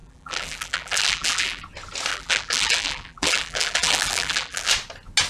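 Paper rustling in irregular bursts as sheets in a ring binder are handled and its pages turned.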